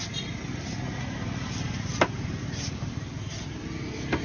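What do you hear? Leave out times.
A cleaver chopping the husk of a green coconut on a wooden block: about five sharp chops at uneven intervals.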